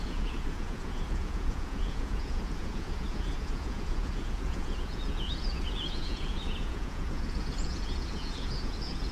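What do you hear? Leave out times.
A steady bed of white noise, heaviest in the low end.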